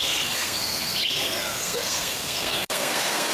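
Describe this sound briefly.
Many small birds chirping and twittering together in quick, high, overlapping calls.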